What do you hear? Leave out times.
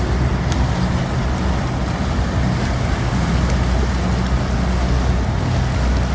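Outboard motor of a passing small centre-console boat running steadily, a low hum that holds throughout, with a faint wash of noise over it.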